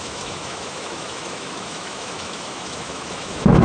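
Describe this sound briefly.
Steady heavy rain falling.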